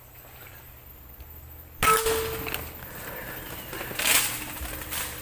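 A single air rifle shot: one sharp crack about one and a half seconds in with a brief ring after it and a faint click just after. About two seconds later comes a softer stretch of rustling noise.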